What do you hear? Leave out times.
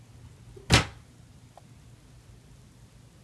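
Puppies playing around plastic pet carriers.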